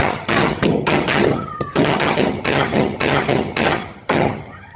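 Firecrackers exploding in quick succession: about fifteen sharp bangs, roughly three a second, stopping a little past four seconds in.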